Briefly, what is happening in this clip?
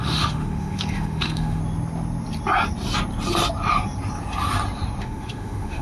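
Eating sounds at close range: chewing and lip smacks while fingers scrape and gather rice across a metal plate.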